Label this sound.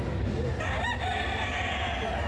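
rooster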